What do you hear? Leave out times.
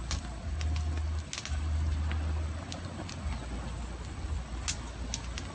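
Petrol fire burning in grass, with sparse, irregular crackles and pops. Under it runs a low rumble, and a steady high-pitched whine sits above it.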